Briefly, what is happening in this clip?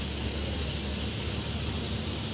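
Bus engine running steadily under way, heard from inside the cab along with road noise.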